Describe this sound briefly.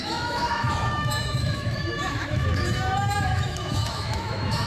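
A basketball bouncing and dribbling on a hardwood gym floor during play, with scattered knocks, under indistinct shouts and chatter from players and spectators, all echoing in a large gymnasium.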